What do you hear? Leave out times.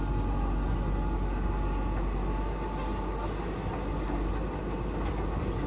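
JCB 3DX backhoe loader's diesel engine running under load while the backhoe digs stony soil, with a thin whine coming and going, and a few sharp clanks from the bucket working through the dirt.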